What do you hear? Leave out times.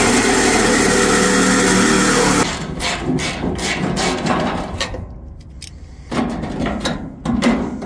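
Cordless power saw cutting through the sheet-metal body panel of an old pickup's box side, running steadily under load.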